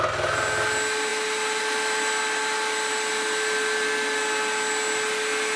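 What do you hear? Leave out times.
Scroll saw running, its blade cutting an oval opening in a thin wood panel with a low buzz.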